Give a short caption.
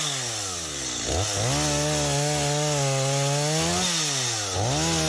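Stihl MS 250 two-stroke chainsaw revved in repeated bursts.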